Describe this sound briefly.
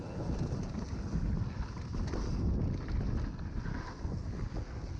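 Wind buffeting the microphone as a mountain bike descends a dirt trail at speed, with the tyres rolling over packed dirt and a few small clicks and rattles from the bike.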